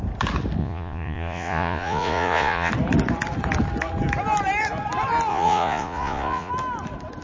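A baseball bat strikes the ball with one sharp crack about half a second in, followed by several spectators shouting and cheering.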